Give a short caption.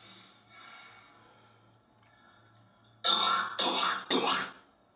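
A man coughing in short bursts, sped up and distorted by the edit.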